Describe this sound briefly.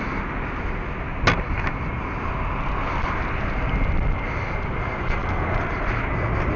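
Steady rush of wind and road noise from riding a bicycle beside city traffic.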